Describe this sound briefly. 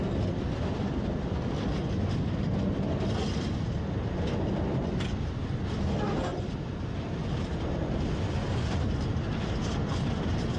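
Open gondola freight wagons rolling past on the track, their wheels rumbling steadily and clacking over rail joints in scattered sharp clicks.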